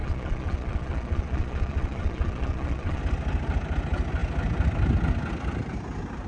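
Al-Ghazi tractor's diesel engine running hard under heavy load with a steady low firing beat. It grows louder to a peak about four to five seconds in, then eases off briefly near the end.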